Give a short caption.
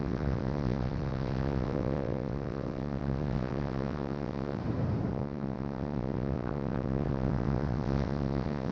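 Whitewater rapids rushing steadily around and against an inflatable paddle raft as it runs through them, heard up close from the boat.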